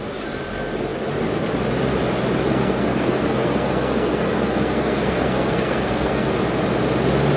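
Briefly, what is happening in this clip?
Fendt 818 Vario tractor engine running steadily while its Krone MX 350 GD loader wagon unloads chopped maize silage onto the clamp.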